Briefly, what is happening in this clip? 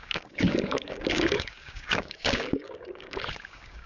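Seawater splashing and sloshing against a GoPro's waterproof housing as it bobs at the surface among small waves and a swimmer's strokes, in many sharp splashes with muffled gurgling in between.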